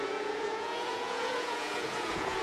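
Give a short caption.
Winged sprint cars racing on a dirt oval, their V8 engines running continuously, the pitch rising and falling over and over as the cars go through the turns and down the straights.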